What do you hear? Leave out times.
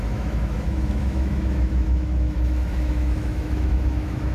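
Truck engine and road noise heard inside the cab while driving: a steady low drone. An engine note climbs slowly for most of the stretch.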